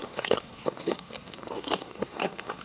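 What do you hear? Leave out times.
Close-miked biting and chewing of a flatbread-wrapped snack, with many short, crisp crunches at an irregular pace.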